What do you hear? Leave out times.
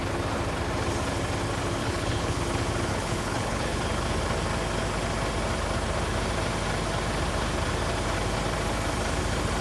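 Scania truck's diesel engine running at a steady idle while the Hiab loader crane is worked hydraulically, its boom moving.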